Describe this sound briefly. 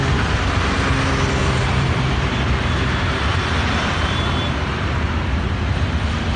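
Steady road traffic on a wide city road, the engine and tyre noise of cars, motorcycles and auto-rickshaws passing.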